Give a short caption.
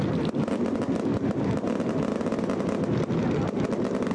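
Daytime fireworks barrage.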